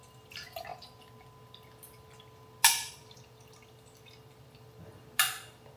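Milk poured from a carton into a stainless-steel tumbler, a faint liquid trickle, with two sharp clinks that ring briefly, about two and a half seconds in and again about five seconds in.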